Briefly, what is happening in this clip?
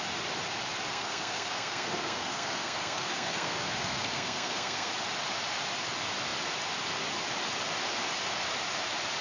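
Heavy rain falling steadily, an even hiss that holds at the same level throughout.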